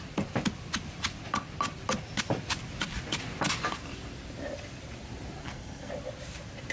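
Wooden pestle pounding chilies, garlic and salt in a stone mortar: a regular run of sharp knocks, about three to four a second, that stops about three and a half seconds in.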